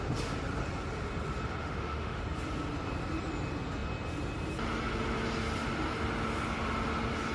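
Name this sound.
vehicle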